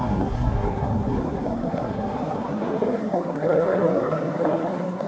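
Shallow river water lapping and gurgling against a gravel shoreline, a steady watery noise with a few faint clicks.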